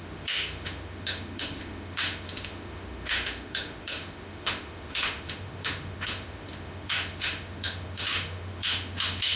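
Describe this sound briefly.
Ratchet torque wrench clicking in short, irregular runs as nuts on a VW engine's case studs are tightened down in a crisscross pattern.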